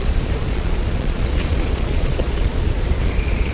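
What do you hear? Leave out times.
Bushland ambience with a steady low rumble.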